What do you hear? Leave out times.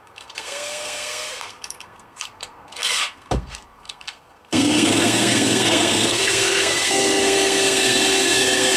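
Cordless drill running in two long bursts, drilling holes into thin aluminium sheet.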